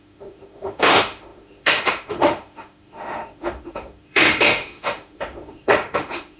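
Irregular clacks and knocks of hard parts being handled at a portable embroidery machine, about a dozen in all, the loudest a little under four and a half seconds in.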